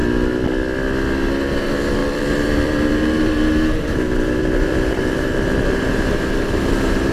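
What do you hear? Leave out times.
SYM VF3i 185 scooter's single-cylinder engine running steadily at cruising speed while the scooter is ridden.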